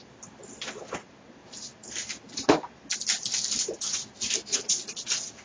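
Packaging rustling and crinkling in short irregular bursts as craft supplies are handled and taken out of a box, busiest in the second half.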